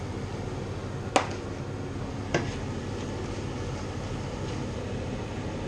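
Steady even background noise with two sharp clicks about a second apart, the first the louder: small plastic spice pots being handled and their lids snapped shut.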